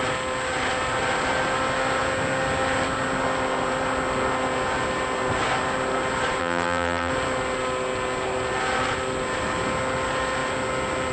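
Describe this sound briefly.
Model aeroplane's motor and propeller running steadily, heard from the plane's onboard camera: a steady whine of several pitches with wind rushing over the microphone and a thin high tone above.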